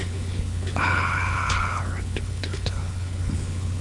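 A soft, drawn-out hesitation 'uh' from a man thinking, about a second in, over a steady low hum; a few faint clicks follow.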